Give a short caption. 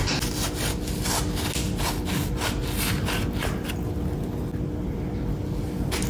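A metal spoon scraping and scooping the soft flesh out of a halved eggplant, a quick run of short scrapes and clicks, in two spells.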